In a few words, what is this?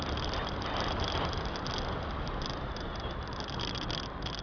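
car wind noise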